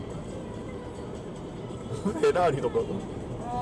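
Steady road and engine noise inside a moving car's cabin, with a short loud burst of a voice about two seconds in and more talk starting near the end.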